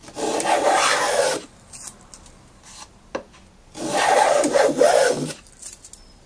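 Small brass infill thumb plane with an O1 tool-steel blade planing the edge of a board of utile: two strokes of about a second and a half each, each taking off a curled shaving, with a couple of light taps between them.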